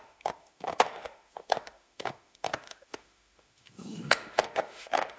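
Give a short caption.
A dog chewing an empty plastic soda bottle.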